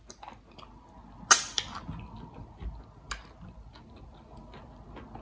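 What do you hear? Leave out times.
Close-up mouth sounds of eating okra and egusi soup with fufu by hand.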